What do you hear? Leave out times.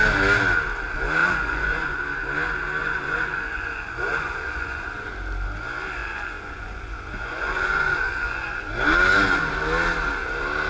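Snowmobile engine running through deep powder, its pitch wavering up and down with the throttle.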